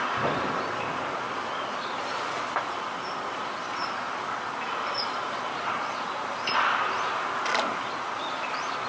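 Baseball bat striking pitched balls in batting practice: two sharp cracks about five seconds apart, the second the louder, over a steady background hiss.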